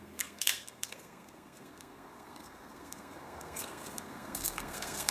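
Plastic packaging of a mascara being handled and opened: several sharp plastic clicks and rustles in the first second, then softer crinkling with a few more clicks about four to five seconds in.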